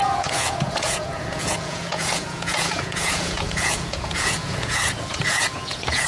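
Hand-held julienne peeler shredding a raw carrot: repeated rasping strokes, about two or three a second.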